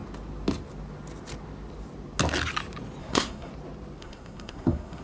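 A handful of short clicks and knocks from a hot glue gun and ribbon being handled, picked up and set down on a stone tabletop, the loudest knock near the end.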